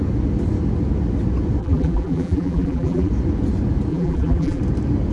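Steady low rumble of an Airbus A320-214's CFM56 engines and the rushing air, heard from inside the passenger cabin.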